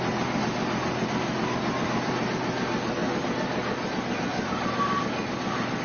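A small rice mill's husking and polishing machines running, belt-driven from a stationary engine: a steady mechanical rattle over a constant low drone.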